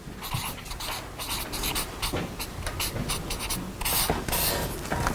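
Marker pen writing on a flip-chart pad: a run of faint, scratchy strokes.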